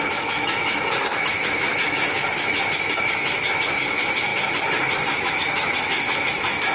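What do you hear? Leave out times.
Rice husking machine running steadily, a continuous high whine with a fast, even rattle as it turns.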